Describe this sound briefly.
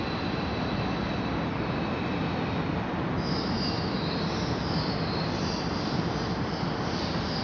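Amtrak Capitol Corridor passenger train approaching with a steady rumble.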